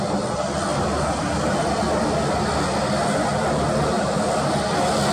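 Airbus A310's two GE CF6-80C2A2 turbofan engines running at taxi power, a loud steady rumble and hiss.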